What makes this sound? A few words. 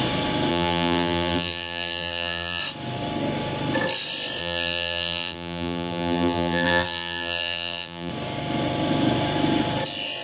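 bench grinder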